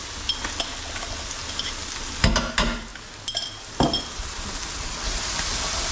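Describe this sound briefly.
Vegetables sizzling in a hot stainless steel pan on a gas burner while being stir-fried with metal utensils that clink and scrape against the pan, with a few sharp knocks.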